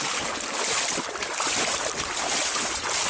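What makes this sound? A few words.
wading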